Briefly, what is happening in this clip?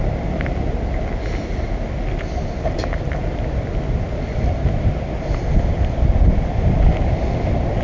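Outdoor street ambience: a steady low rumble of distant road traffic.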